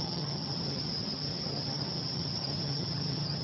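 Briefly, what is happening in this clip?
Crickets trilling in a steady, high-pitched chorus, with a single sharp click late on.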